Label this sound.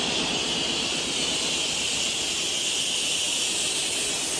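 diesel locomotive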